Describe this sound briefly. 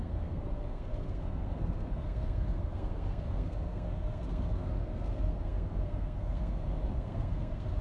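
Steady low rumble of a car at highway speed heard from inside the cabin: tyre and engine noise with a faint steady hum.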